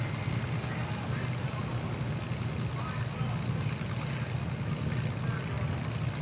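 Engines of a field of compact demolition derby cars running steadily at idle together, a continuous low engine hum without crashes or impacts.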